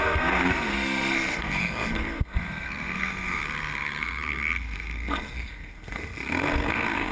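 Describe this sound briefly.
Dirt bike engine on a motocross track, revving hard and shifting repeatedly, its pitch climbing and falling again and again with short drops where the throttle comes off.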